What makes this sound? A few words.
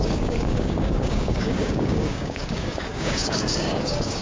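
wind noise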